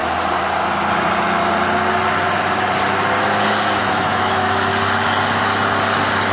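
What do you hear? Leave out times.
Turbodiesel engine of a 2001 Dodge Ram 2500, a 5.9-litre Cummins inline-six, running steadily under a trailer-tow load.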